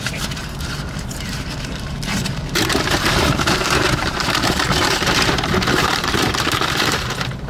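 A paper fast-food sandwich wrapper crinkling and rustling as it is handled. Light handling at first gives way, about two and a half seconds in, to a dense run of quick crackles that lasts about five seconds.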